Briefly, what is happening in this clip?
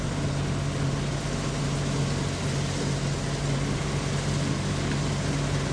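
Diesel engines of grain-harvest machinery (combine harvesters and tractors) running steadily under load.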